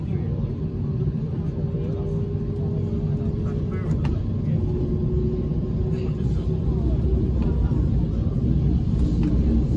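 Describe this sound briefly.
MTR K-train passenger car running between stations, heard from inside the cabin.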